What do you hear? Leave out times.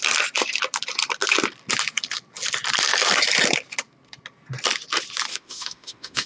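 Foil wrapper of a trading-card pack being torn open and crinkled by hand.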